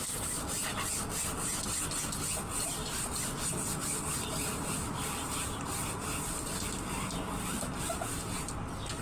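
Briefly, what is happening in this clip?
Sponge scrubbing a soapy screen-door panel: repeated rubbing strokes that run on steadily for most of the time.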